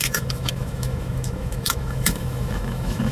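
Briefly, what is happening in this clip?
Scattered sharp clicks and crackles of a plastic-backed vignette sticker being handled inside a car.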